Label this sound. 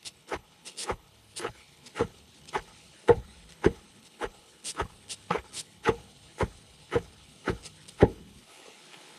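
hand tool strikes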